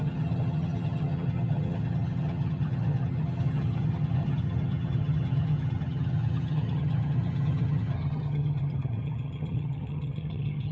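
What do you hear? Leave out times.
Diesel engine of a New Holland 1545 tracked combine harvester running steadily under working load.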